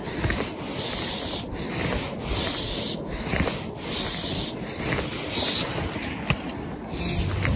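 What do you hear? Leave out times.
Fly line being stripped in by hand through the rod rings and fingers.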